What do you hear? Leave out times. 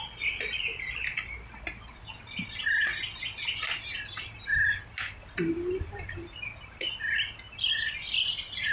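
Small birds chirping and twittering.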